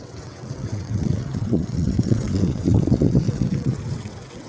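Wind buffeting the microphone: a low, irregular rumble that gusts louder for a few seconds in the middle.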